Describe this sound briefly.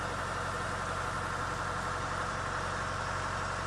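Engine running steadily at a constant speed.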